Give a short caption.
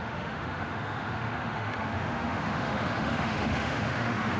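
City road traffic.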